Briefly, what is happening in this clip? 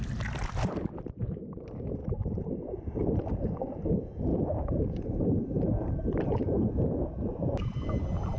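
Water heard through a camera held underwater.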